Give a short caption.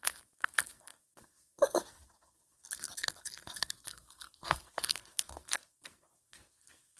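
Small dog (a Maltese) chewing and crunching food, with bursts of wet chewing and bites broken by short pauses.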